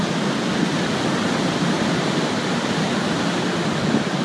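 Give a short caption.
Rough ocean surf breaking along a beach, heard from high above as a steady, even rush of noise with no single wave standing out.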